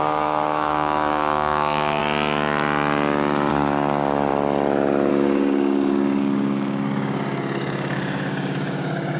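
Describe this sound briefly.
A biplane's radial engine and propeller.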